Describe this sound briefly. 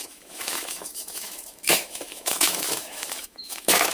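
Blocks of dyed gym chalk crushed and crumbled by hand.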